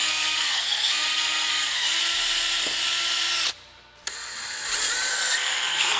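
Small electric drill running in two long runs with a short break between them, its motor pitch sagging and picking up again several times as it bites under load.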